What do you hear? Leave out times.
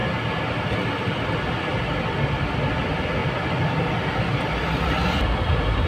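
Steady rumbling road noise, a vehicle running along a crowded street.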